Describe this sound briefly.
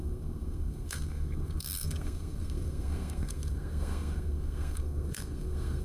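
Spinning reel being worked.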